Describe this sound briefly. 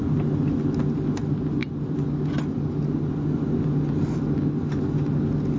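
Boeing 737-300's CFM56-3 turbofan engines running at taxi power, heard from inside the cabin over the wing: a steady low hum with a held low tone, broken by a few light clicks and rattles.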